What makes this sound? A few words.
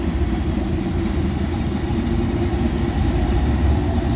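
train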